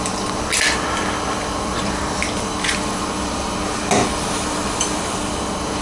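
A few faint, sharp clicks and taps of an eggshell being pulled apart over a porcelain bowl and of things being set down on the counter, in a quiet small room. The loudest tap comes a little after three and a half seconds in.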